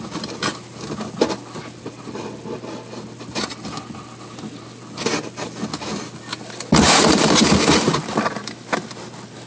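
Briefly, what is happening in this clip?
Irregular scraping, rustling and pattering close to the microphone, over a faint steady low hum.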